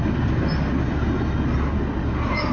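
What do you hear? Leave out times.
Passenger cars of the Canadian Pacific Holiday Train rolling past, their steel wheels rumbling steadily on the rails.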